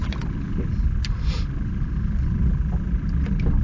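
Wind buffeting the microphone, a steady low rumble, with a few light clicks from the spinning reel being worked and a low thump near the end.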